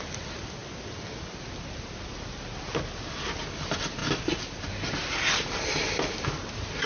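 Mostly near silence, then faint scattered soft taps and squishes from about halfway in as hands roll and press pieces of seitan dough and set them down on a metal cookie sheet.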